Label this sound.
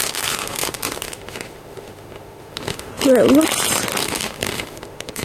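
plastic packaging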